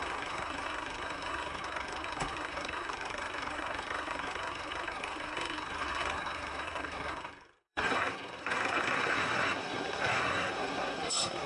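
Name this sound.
electric motor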